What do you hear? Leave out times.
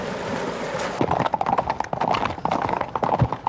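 Horses' hooves clip-clopping on a trail, with a steady hiss behind them.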